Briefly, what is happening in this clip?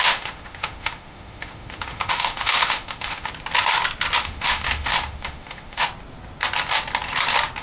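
Type C DIY 3x3 speedcube being turned fast by hand: rapid clicking and clacking of plastic layers turning, in quick flurries separated by short pauses.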